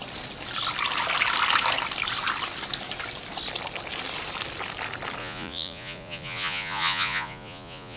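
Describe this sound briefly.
A perforated metal skimmer clinking, tapping and scraping against an aluminium cauldron as carrots, raisins and rice are layered over simmering meat broth, with the metal briefly ringing a couple of times.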